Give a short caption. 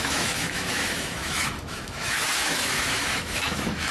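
Hand rubbing and smoothing a freshly unrolled diamond painting canvas on a table.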